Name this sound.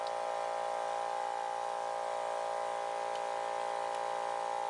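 impact wrench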